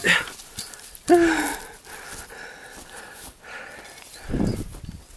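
A man's short grunts of effort while jumping, about half a second and a second in, mixed with thumps of landing and rustling knocks from a handheld camera. A heavier low thud comes near the end.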